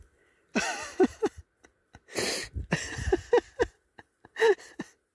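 A person's wordless cries: a string of short yelps, each falling in pitch, with a breathy burst among them, between about a half and four and a half seconds in.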